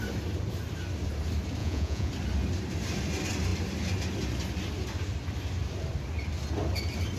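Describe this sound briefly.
Freight train of covered hopper cars rolling past at close range.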